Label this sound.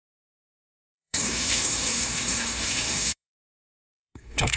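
keyboard typing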